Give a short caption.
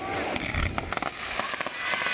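Fireworks display.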